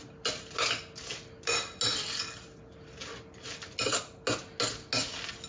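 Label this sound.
spoon and bowl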